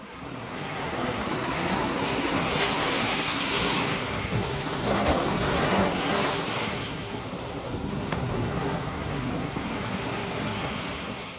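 Ocean surf washing in, a steady rush that swells and eases as waves break. It fades in at the start and fades out near the end.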